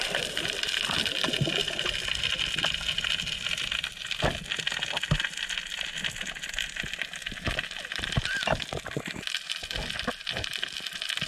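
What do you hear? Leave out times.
Water gurgling and rushing around a camera held underwater.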